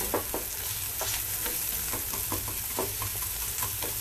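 Onion, tomato and spice tadka frying in oil in a non-stick pan with a steady sizzle, while a silicone spatula stirs and scrapes through it in quick, irregular strokes.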